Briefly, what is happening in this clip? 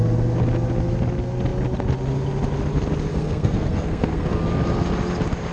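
Suzuki GSX-R1000 K4 inline-four engine running hard at speed, with wind rushing over the microphone.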